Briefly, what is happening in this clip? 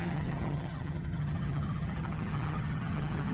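Small motorcycle engine running as the bike rides slowly under throttle.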